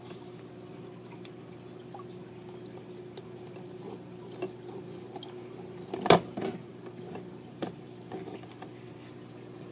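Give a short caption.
Water dripping and trickling through the chambers of a plumbed nano reef aquarium, over a steady low hum.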